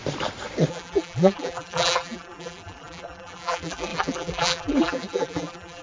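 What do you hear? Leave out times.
A pug snorting and grunting while gnawing and licking a rubber chew toy, with wet smacking mouth sounds in irregular bursts; a few sharper snorts stand out.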